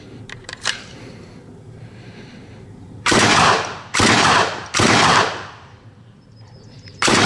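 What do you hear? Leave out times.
STEN Mk II 9 mm submachine gun firing on full auto.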